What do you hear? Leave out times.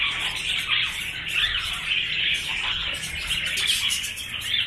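Many budgerigars in a breeding colony chattering together in a steady, dense twitter.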